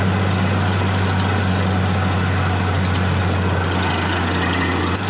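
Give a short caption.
Truck-mounted borewell drilling rig running: a steady loud engine and compressor hum under a hiss of compressed air blowing rock cuttings and water out of the bore.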